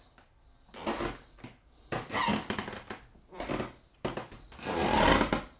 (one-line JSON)
{"title": "St. Gallen (CH), creaking wooden floor, inside", "description": "recorded june 8, 2008. - project: \"hasenbrot - a private sound diary\"", "latitude": "47.43", "longitude": "9.39", "altitude": "669", "timezone": "GMT+1"}